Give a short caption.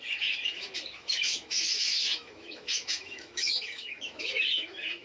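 Fischer's lovebirds chirping, in clusters of short, sharp, high-pitched calls.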